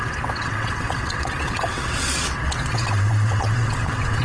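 Worcestershire sauce pouring in a thin trickle from a narrow-necked glass bottle into a small metal saucepan, with scattered faint ticks and drips. A low hum comes in about three seconds in.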